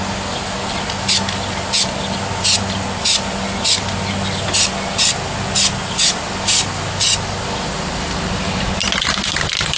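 DupliColor Perfect Match aerosol touch-up paint can sprayed in eleven short hissing bursts, roughly one every half second, laying light coats. Near the end a dense, loud rattle of rapid clicks for about two seconds, the can being shaken with its mixing ball rattling.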